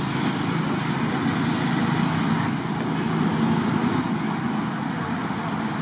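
Steady low background rumble, with a few short, high bird chirps about five and a half seconds in.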